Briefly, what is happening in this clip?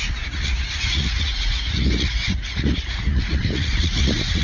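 A large flock of gulls calling with harsh squealing cries over a low rumble.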